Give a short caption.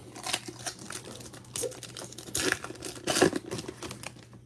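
Foil trading card pack torn open by hand.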